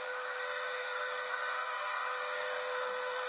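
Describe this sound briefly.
Vacuum cleaner motor running steadily: a constant whine over a hiss, with no low rumble and no change in pitch or level.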